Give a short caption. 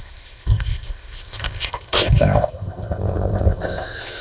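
Water lapping and splashing around a camera held at the waterline beside a sailboat hull.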